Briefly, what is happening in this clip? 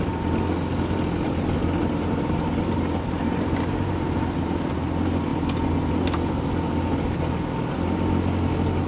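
A boat's outboard motor idling steadily, a low even hum.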